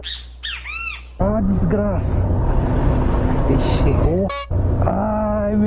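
A man's sharp, high-pitched cries of pain, rising and falling in pitch, from a bee sting between his fingers, followed by wind rush on a motorcycle helmet camera and a voice near the end.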